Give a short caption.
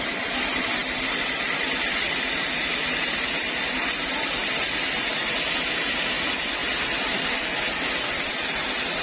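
Sawmill bandsaw running steadily as its blade cuts lengthwise through a large log.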